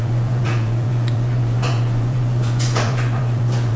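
Steady low hum of a running laundry machine, with a few light knocks and clicks scattered through it.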